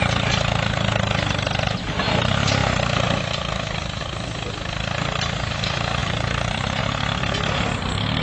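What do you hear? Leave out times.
Tractor engine running steadily with a low drone, easing off briefly a few times.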